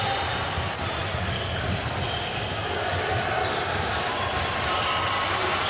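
Basketball game noise in a large, echoing sports hall: the ball bouncing on the hardwood court and short high sneaker squeaks, over a steady din of players' and spectators' voices.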